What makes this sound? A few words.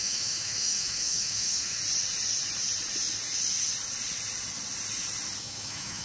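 airbrush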